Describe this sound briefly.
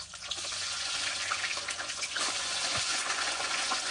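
Hot oil in a deep frying pan sizzling and bubbling hard as frozen crinkle-cut chips are tipped in from a bag.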